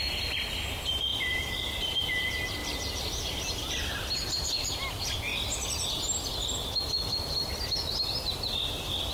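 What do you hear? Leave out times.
Forest ambience: many birds chirping and trilling at once, over a steady low rumble.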